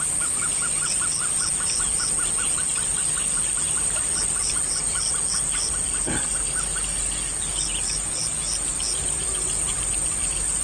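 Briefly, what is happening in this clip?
A steady, high-pitched chorus of insects chirring, with rhythmic trains of chirps at other pitches laid over it.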